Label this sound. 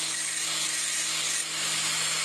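angle grinder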